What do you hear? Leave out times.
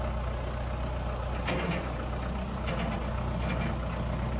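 Kubota M59 tractor loader backhoe's diesel engine running steadily while the front loader bucket is lowered and the tractor moves off over gravel.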